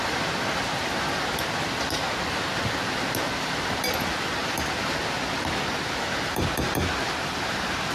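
Stainless steel tongs clinking against a ceramic bowl as a sponge cake cube is turned in strawberry syrup: scattered sharp clicks, with three quick ones close together near the end, over a steady hiss.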